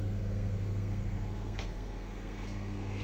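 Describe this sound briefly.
Steady low electric hum of aquarium air pumps running in a room full of tanks.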